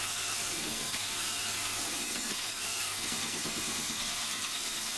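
Belt grinder running with a steel knife blade held against the abrasive belt, giving a steady grinding hiss over the motor's low hum.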